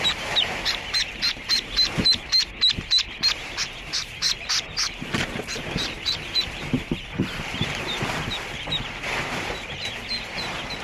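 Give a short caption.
Dense, steady peeping of a large crowd of ducklings.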